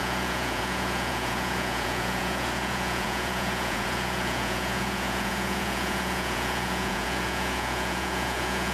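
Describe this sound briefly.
1986 Ford LTL 9000 dump truck's diesel engine idling steadily with a regular low pulse, while its hydraulic hoist raises the dump bed.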